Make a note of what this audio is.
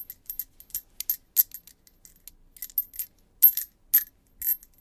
Rolling some shell casings around in my hand.
bullet, home-recording, casing, bullets, shell, metal, gun, shells, shell-casings, metal-noise